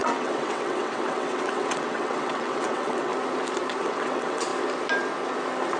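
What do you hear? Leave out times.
Pork chops simmering in soy sauce in a wok, a steady bubbling over a low hum.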